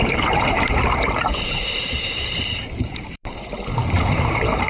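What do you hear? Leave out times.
Scuba diver breathing through a regulator underwater: about six slow breath cycles, each a low rumble of exhaled bubbles with a short high hiss of the inhale.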